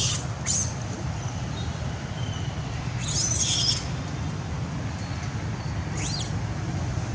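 A few short, high-pitched animal calls that rise and fall, spaced a couple of seconds apart, over a steady low rumble.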